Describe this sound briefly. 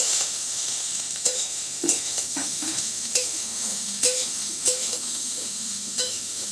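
Fried potato and raw green banana pieces dropped into hot oil and fried spice paste in a wok.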